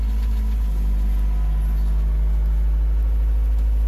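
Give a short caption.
1986 Toyota pickup's 22R four-cylinder engine cold-started.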